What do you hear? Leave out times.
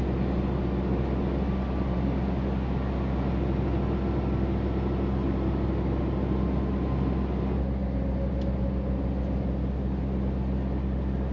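Scania truck's diesel engine droning steadily under load, heard from inside the cab together with tyre and road noise.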